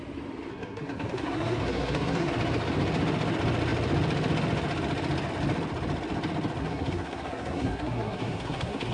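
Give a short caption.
Two-head Brother multi-needle commercial embroidery machine stitching a logo.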